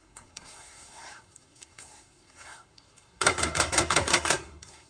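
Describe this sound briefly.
Wooden spatula stirring and scraping wet lentils and masala in a non-stick frying pan, soft rubbing scrapes.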